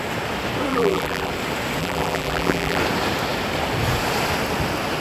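Steady rushing noise of white-water river rapids.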